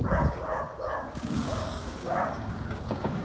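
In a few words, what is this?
dog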